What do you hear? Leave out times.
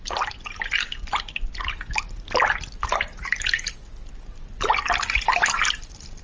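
Water dripping and bubbling: short, irregular plops and pops, some falling in pitch, coming in clusters with quieter gaps between.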